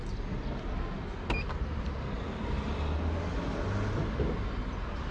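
Street traffic: a steady rumble of passing road vehicles, swelling a little about two and a half to four and a half seconds in, with one short sharp click about one and a half seconds in.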